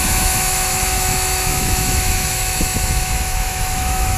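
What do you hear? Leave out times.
Small electric RC helicopter (Blade 180 CFX) hovering: a steady whine from its motor and rotors, holding one pitch, over a low rumble of wind on the microphone.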